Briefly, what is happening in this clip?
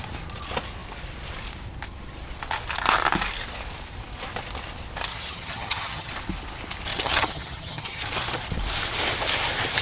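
Corn leaves rustling and brushing as corn is picked by hand, with several louder crackling bursts and sharp snaps of ears being broken off the stalks.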